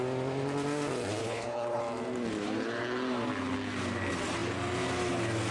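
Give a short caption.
Rally car engine revving hard, its pitch climbing and falling again and again as the car accelerates, shifts gear and lifts off.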